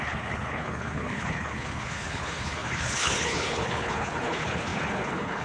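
Boeing 747-8's four jet engines at taxi power: a steady rumble with a faint whine, and a brief swell of hiss about two and a half seconds in.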